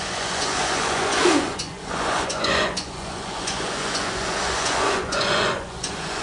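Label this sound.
blowing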